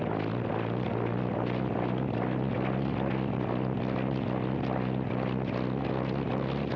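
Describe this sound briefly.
The Sky Car helicopter's engine runs steadily, driving its reciprocating flat-plate propeller through a chain and transmission.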